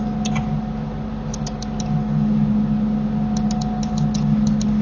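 Light clicks at a computer: a single click, then short runs of three to five quick clicks, as a mouse and keys are worked. A steady low hum runs underneath.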